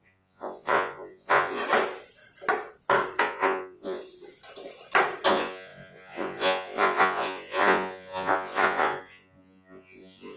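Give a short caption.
Hands rubbing and mixing roasted besan and powdered sugar in a wide steel pan: repeated scraping strokes of fingers and crumbly mixture against the metal, irregular.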